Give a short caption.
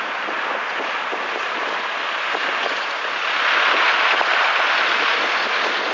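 Road and traffic noise recorded from a car driving through city streets.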